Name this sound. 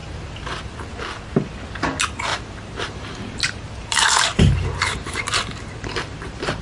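eating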